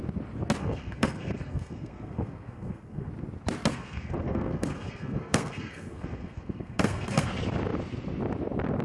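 Fireworks display: aerial shells bursting in a rapid, irregular series of sharp bangs, a dozen or so in about nine seconds, each with a short echoing tail, over a continuous low rumble of launches and distant bursts.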